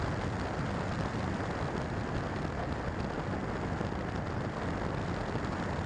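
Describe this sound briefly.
Steady, even rush of airflow over the onboard camera of a Firstar 2000 V2 FPV glider in flight.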